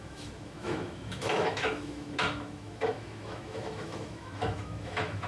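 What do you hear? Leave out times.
Clicks, knocks and scrapes of a stainless-steel LPG stove and its gas inlet coupling being handled as the rubber gas hose is pushed on and the coupling fitted.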